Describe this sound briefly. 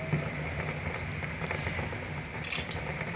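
Fireworks display: a steady low rumble.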